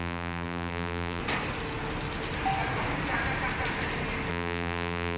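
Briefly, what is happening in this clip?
Water pattering and dripping off a hoisted rescue boat and its outboard motors onto a wet concrete floor.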